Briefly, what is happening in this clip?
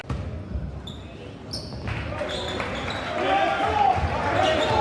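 Basketball bouncing on a hardwood gym floor as it is dribbled.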